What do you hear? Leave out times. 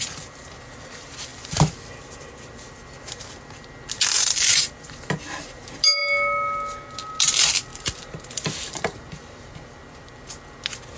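Plastic wrap being torn and pulled off a foam tray of raw beef steaks.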